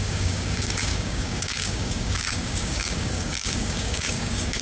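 Salt and pepper grinders being twisted by hand over a pan, giving a short gritty crunch with each turn, about eight turns spaced roughly half a second to a second apart.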